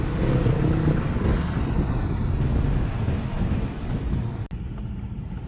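A car moving off slowly: low engine and road rumble with wind buffeting the microphone. Near the end it drops abruptly to a quieter, steadier rumble.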